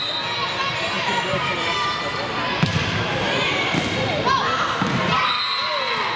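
Volleyball rally in a gymnasium: the ball is struck with sharp slaps, the loudest about three seconds in, then again about a second and a second and a half later, over steady voices and shouts from players and spectators.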